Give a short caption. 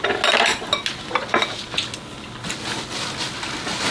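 Dishes and eating utensils clinking and clattering at the table.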